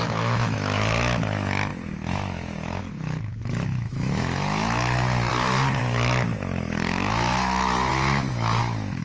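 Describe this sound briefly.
Pit bike's small single-cylinder engine revving up and down over and over while doing donuts on snow.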